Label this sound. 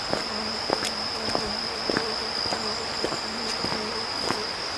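insects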